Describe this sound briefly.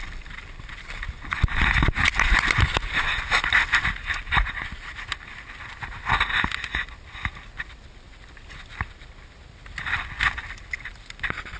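Water sloshing and gurgling around an action camera dipped underwater while a peacock bass is released by hand, with scattered knocks and clicks.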